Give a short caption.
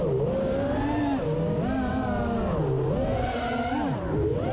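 A 5-inch FPV racing quadcopter's brushless motors (Hurricane 2207 2500kv on Gemfan Flash 5152 props) whine in flight.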